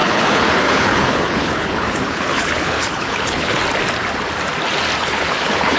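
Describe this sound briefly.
Sea waves washing and breaking against the shore, with wind on the microphone.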